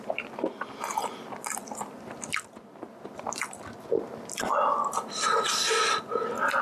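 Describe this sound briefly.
Close-up biting and chewing of crispy honey-glazed fried chicken (Kyochon Honey Combo), with repeated crisp crunches and wet chewing.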